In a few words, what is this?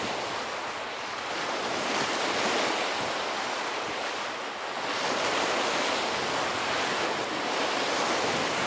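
lake waves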